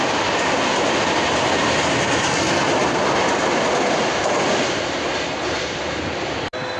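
Humsafar Express coaches running past at speed with a steady rail rumble, which fades off after about four seconds as the last coach clears. Near the end the sound cuts abruptly to a quieter, steady background hum.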